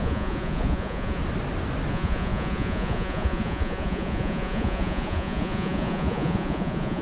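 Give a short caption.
Sea surf washing steadily onto a sandy beach, with wind noise on the microphone.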